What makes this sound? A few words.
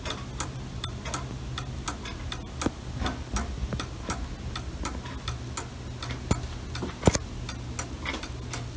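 mantel clock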